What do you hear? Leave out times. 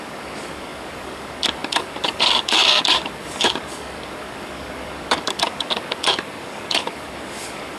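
Scattered sharp clicks and light taps, coming in small irregular clusters of a few at a time.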